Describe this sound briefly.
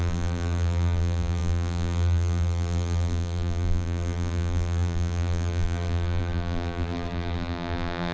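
Train running past.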